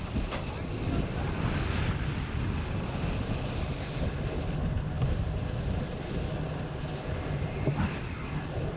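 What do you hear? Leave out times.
Wind rushing hard over a helmet camera's microphone in paraglider flight, a steady low buffeting.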